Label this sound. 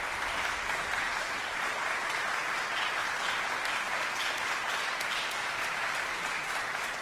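audience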